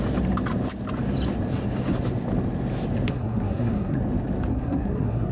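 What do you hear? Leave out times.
Car cabin noise while driving over a snow-covered road: a steady low rumble of engine and tyres, with scattered clicks and knocks throughout.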